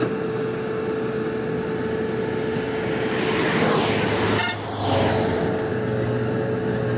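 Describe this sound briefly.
Volvo EC210B crawler excavator's diesel engine running steadily under load, with a constant whine held throughout.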